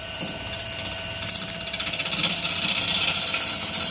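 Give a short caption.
A wood lathe motor starts up and runs with a steady whine while a gouge cuts into a spinning bark-covered log.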